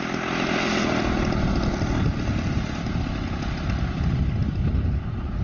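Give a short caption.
The 50cc gasoline engine of an EF Extra 300 model airplane running at low throttle as the model lands, its drone easing slightly lower.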